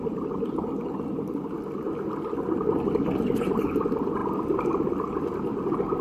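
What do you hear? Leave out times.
Sparklers hissing.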